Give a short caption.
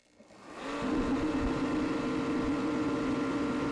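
Mr. Heater kerosene torpedo heater starting up.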